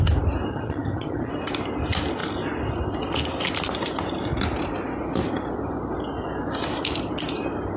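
Cardboard box and plastic tray of a die-cast toy car rustling and snapping as the car is worked out of its packaging, with scattered sharp clicks and a few quick clusters of them.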